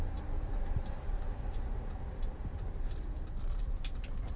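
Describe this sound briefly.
2004 Chevrolet SSR's 5.3-litre V8 and tyres heard from inside the cabin while driving: a steady low rumble with scattered light clicks and knocks.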